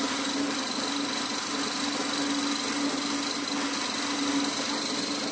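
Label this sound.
grinder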